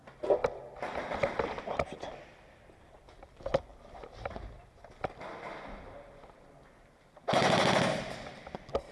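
Airsoft gun firing one short full-auto burst, about half a second of rapid evenly spaced shots, near the end. Scattered knocks and scuffs come before it.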